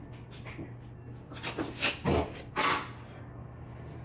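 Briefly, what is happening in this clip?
Knocks and clatter of a wooden flooring plank being handled and set down on the floor while it is measured with a tape measure and marked with a speed square. There are a handful of sharp knocks.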